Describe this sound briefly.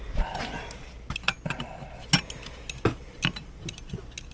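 Irregular light metallic clicks and clinks of a wrench working against small brake parts, as a hydraulic brake-light pressure switch is being unscrewed.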